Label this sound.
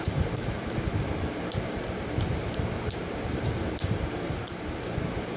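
juggling balls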